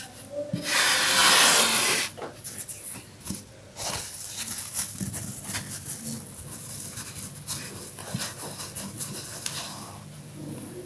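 Kitchen sponges and shredded sponge and scourer-pad scraps being handled and rubbed across a wooden table. A louder scratchy rustle comes about half a second in and lasts over a second, then softer rustling and light taps follow.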